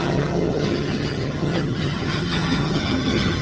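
Jet airliner engines running, a loud steady noise heavy in the low end.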